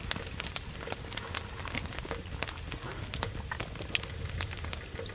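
Campfire crackling: sharp, irregular pops and ticks, a few a second, over a low rumble.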